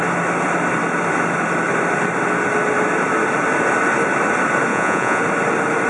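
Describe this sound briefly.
Cabin noise inside a Boeing 737 descending on approach: a steady roar of rushing air and its CFM56 turbofan engines, with faint engine hums, one of which shifts slightly in pitch a few times.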